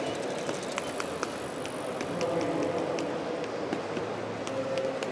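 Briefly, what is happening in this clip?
Indistinct crowd chatter, many voices at once filling a large hall.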